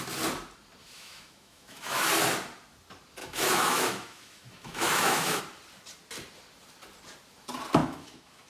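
6 mm notched trowel scraping across wet tile adhesive on a wall, four long combing strokes about a second and a half apart. A sharp knock follows about seven and a half seconds in.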